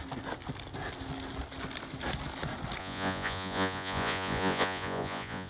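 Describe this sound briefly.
Horses' hooves clopping faintly at a walk on dry grass and dirt, in an uneven run of soft hoof falls.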